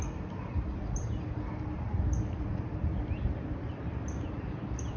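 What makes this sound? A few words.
bird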